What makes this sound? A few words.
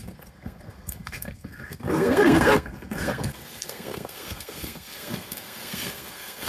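zipper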